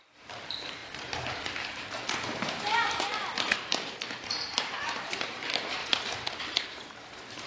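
Futsal balls being kicked and dribbled on a hard gym floor: repeated short thuds and taps, starting after a brief moment of quiet, with children's voices in the background.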